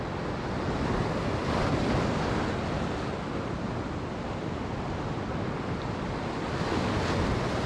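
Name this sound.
ocean waves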